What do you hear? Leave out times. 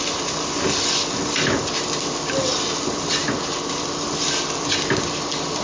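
Onions and garlic frying with ground spices in a nonstick wok, a faint steady sizzle, with a spatula scraping and tapping against the pan in scattered clicks as they are stirred.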